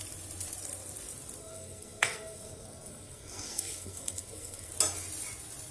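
Paneer paratha frying in oil on a tawa, a steady sizzle, with two sharp knocks about two and five seconds in.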